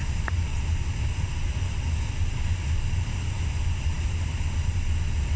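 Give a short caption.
Indoor skydiving wind tunnel running: the steady low rumble of its fans driving air up through the flight chamber, with no change in speed.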